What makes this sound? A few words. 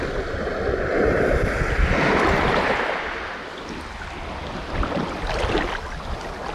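sea waves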